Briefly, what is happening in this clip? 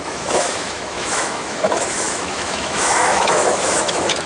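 Skis sliding over snow, a hissing swish that swells and fades several times.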